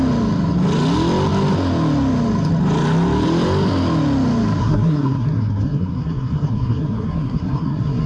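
Demolition derby car's engine, heard from inside the stripped cab, revved up and down about four times and then settling to a steady idle about five seconds in. A thin steady whine runs underneath.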